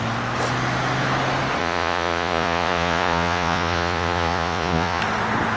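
Road traffic going by: a steady rushing hum of vehicles with a low engine drone that drops away about one and a half seconds in and comes back in the middle.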